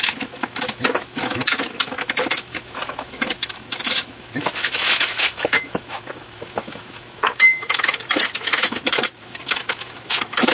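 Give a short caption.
Irregular clicks and clinks of loose nuts, bolts and small steel hardware being handled and fitted into a steel sander stand during assembly.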